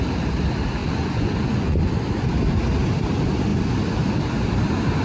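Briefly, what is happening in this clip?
Heavy surf breaking on a sandy beach, mixed with strong wind buffeting the microphone.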